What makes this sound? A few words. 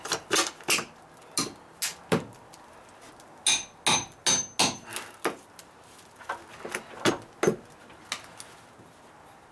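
hammer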